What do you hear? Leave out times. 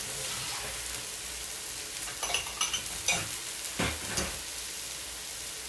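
Chicken breasts sizzling steadily on a stovetop griddle.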